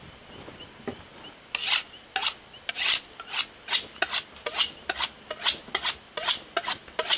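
A butcher's knife being honed on a sharpening steel: quick, rhythmic metal-on-metal scraping strokes, about three a second, starting about one and a half seconds in.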